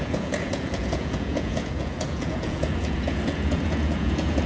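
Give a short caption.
Electric city trams on street track: a low-floor articulated tram passes close by, its wheels clicking over rail joints.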